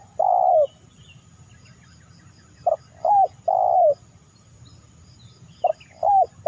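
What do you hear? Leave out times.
Spotted dove cooing.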